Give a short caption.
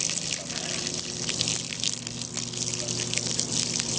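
Water poured from a plastic bottle in a thin stream, splashing and trickling onto porous permeable pavement, with many small splats over a steady low hum.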